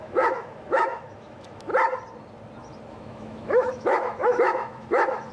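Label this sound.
dog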